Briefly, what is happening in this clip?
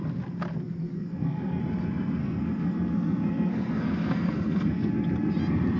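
Electric drive whine from a Traxxas TRX-4 1/10-scale crawler's stock motor and gearbox as it crawls over brush and fallen branches, with a few sharp cracks as sticks snap or knock under the tyres.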